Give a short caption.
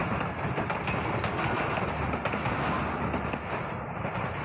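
Passenger train coaches rolling past close by.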